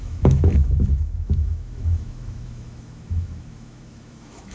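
Handling noise as a leather Nike Dunk Low sneaker is picked up and turned in the hands: a few soft knocks and low rumbling in the first two seconds, then quieter with an occasional faint bump.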